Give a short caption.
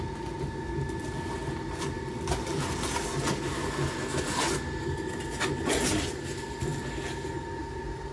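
A white foam packing insert scraping and rustling as it is worked loose and lifted out of a laser engraver's enclosure.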